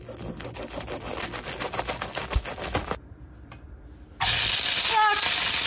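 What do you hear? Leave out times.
Shredded cabbage and enoki mushrooms frying in a nonstick pan.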